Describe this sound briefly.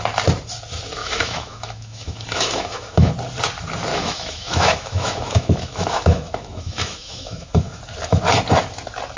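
Spatula stirring and scraping thick, fluffy shaving-cream slime in a plastic bowl.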